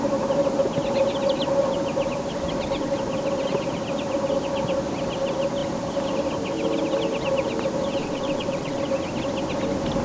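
A feeding flock of pine siskins, with a few American goldfinches mixed in, calling softly in quick, short, high notes that come in clusters throughout. A steady low hum runs underneath.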